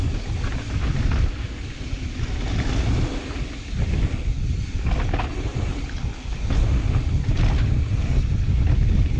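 Wind rushing over an action camera's microphone on a fast mountain-bike descent, with the tyres of a Commencal Clash rolling over dirt and gravel. Sharp clatters from the bike over bumps come now and then.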